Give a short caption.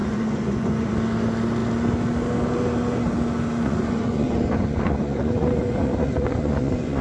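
Snowmobile engine running steadily at cruising speed, a continuous drone whose pitch wavers slightly up and down, with wind noise on the microphone.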